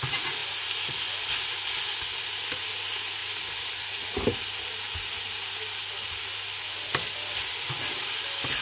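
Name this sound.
frying pan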